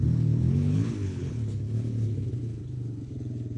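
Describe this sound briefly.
Yamaha Warrior 350 ATV's single-cylinder four-stroke engine running under throttle as it rides across grass toward the listener, newly fitted with a fresh carburetor.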